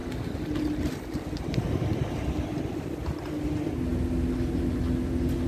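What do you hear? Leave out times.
Steady low machine drone with two held hum tones.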